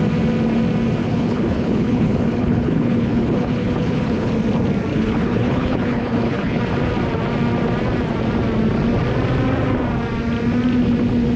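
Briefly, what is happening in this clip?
Traxxas Aton quadcopter's propellers and motors running in flight, heard from a GoPro mounted on the drone itself: a loud, steady pitched hum whose pitch wavers slightly up and down as it manoeuvres.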